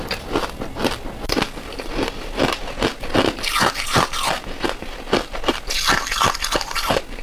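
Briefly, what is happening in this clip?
A person crunching and chewing mouthfuls of crushed frost ice: a dense run of quick, brittle crunches with a few louder bites.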